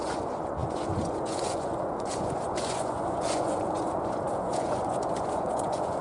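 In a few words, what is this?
footsteps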